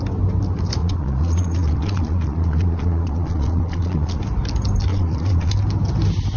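Light ticks and scratches of a gray squirrel's claws on a wooden deck and rubber doormat as it comes up and takes a piece of bread from a hand, over a steady low hum.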